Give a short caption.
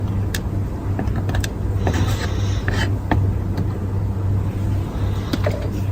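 Lit charcoal in a small stainless folding grill, faint irregular clicks and ticks over a low steady hum.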